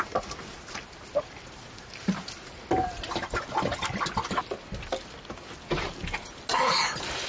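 Fingers gathering rice and beans from a steel plate while eating by hand, a run of small clicks and scrapes. Near the end comes one louder, noisy sound lasting about a second.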